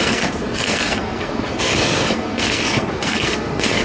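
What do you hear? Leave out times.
Stick-welding arc crackling in short bursts, about eight in quick succession, as the welder strikes and breaks the arc in pulses to tack and stitch-weld thin steel tubing.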